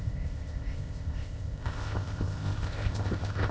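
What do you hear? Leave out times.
Wind buffeting the microphone, a steady low rumble.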